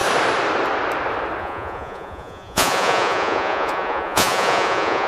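Smith & Wesson .22 Magnum semi-automatic pistol fired four times at an uneven pace, the shots coming closer together toward the end. Each shot is a loud sharp crack followed by a long echo that dies away over a second or two, with faint short ticks in between.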